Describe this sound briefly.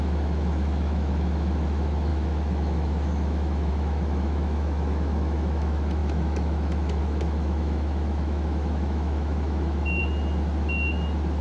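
LIRR commuter train of C3 bilevel coaches, hauled by a DE30AC diesel locomotive, standing at the platform with a steady low diesel hum.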